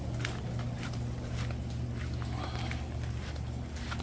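Footsteps on a paved path, short taps about every half second, over a steady low hum.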